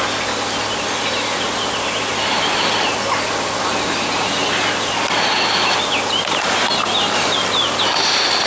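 Open-air ambience with scattered faint bird calls, short chirps and gliding notes. A few sharp clicks come in the second half, and a short louder rush of noise comes near the end.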